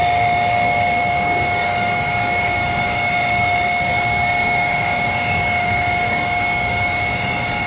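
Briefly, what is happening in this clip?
The electric hydraulic pump of a 24-volt Haulotte 5533A towable boom lift, running as the boom is lowered.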